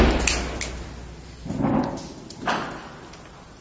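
The echoing tail of a scoped rifle shot fired just before, dying away over the first half second. Two short, ringing metallic clinks follow, then two duller, softer bangs about two and three seconds in.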